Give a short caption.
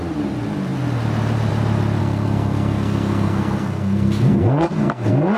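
Lamborghini Huracán LP610-4's 5.2-litre V10 through the optional racing exhaust in Sport mode, bypass valve open. Quick throttle blips whose pitch shoots up and falls away.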